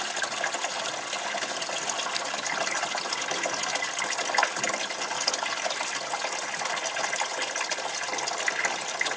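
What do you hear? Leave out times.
Wine running in a steady splashing stream from an oak barrel into a vessel during gravity racking, drawing the clear wine off its lees.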